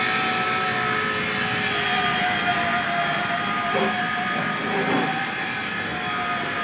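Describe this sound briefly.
Blade mSR micro RC helicopter hovering, its small electric motors and trimmed carbon fiber rotor blades making a steady whir whose pitch wavers slightly as the throttle is worked.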